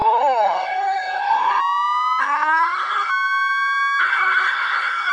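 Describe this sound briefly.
Fire truck sirens sounding together.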